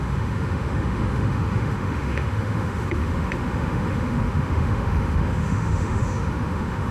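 Steady rush of shallow river water with a low rumble underneath. A few sharp clicks come about three seconds in, and three quick, high, falling chirps a couple of seconds later.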